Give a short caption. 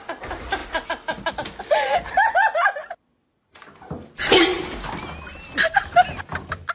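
A person laughing in short repeated pulses.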